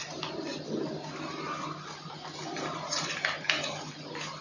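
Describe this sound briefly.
Hands handling wiring and a metal-cased buck converter module inside an electric scooter's deck: scattered small clicks, taps and rustles as parts and connectors are moved, over a steady low hum.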